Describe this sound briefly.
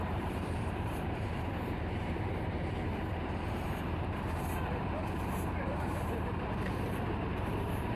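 Street noise with vehicle engines running and voices in the background.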